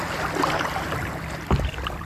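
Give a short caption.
Water slapping and splashing against the plastic hull of a small paddle craft and under the paddle as it is paddled across choppy lake water, in a steady irregular wash.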